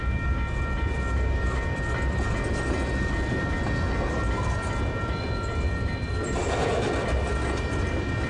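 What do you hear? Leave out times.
Union Pacific freight train's cars rolling past close by: covered hoppers, a flatcar and tank cars rumbling over the rails, with a heavy steady low rumble and several steady high ringing tones held over it.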